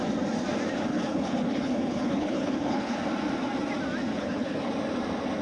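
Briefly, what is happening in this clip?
Hot air balloon propane burner firing in one long, steady blast, a continuous loud rushing noise.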